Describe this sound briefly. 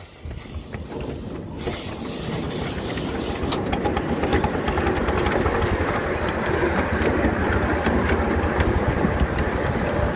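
7.25-inch gauge Bagnall saddle tank miniature steam locomotive under way.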